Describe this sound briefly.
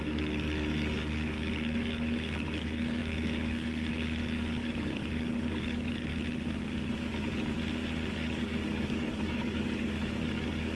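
Motorcycle engine running steadily at cruising speed, with an even rush of wind and road noise.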